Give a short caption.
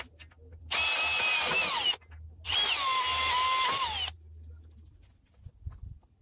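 Cordless drill boring handle holes through a wooden cabinet door with a 3/16-inch bit guided by a drilling jig.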